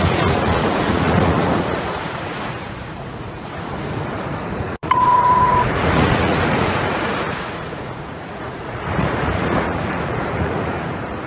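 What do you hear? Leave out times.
Small waves breaking and washing up on a sandy beach.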